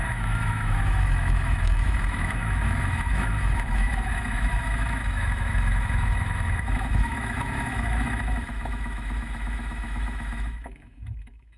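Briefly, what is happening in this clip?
Motorcycle engine running under load on a climb, its revs rising and falling repeatedly, with wind rush over the microphone.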